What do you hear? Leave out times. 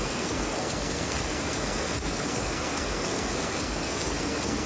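Heavy rain pouring down in a steady hiss, with rainwater running off.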